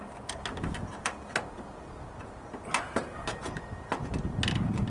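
Irregular light clicks and taps of hands and a screw against the plastic and metal of a front-load washer's inlet valve mounting, as the valve's screw is fitted and hand-tightened. A low rumble comes in about four seconds in.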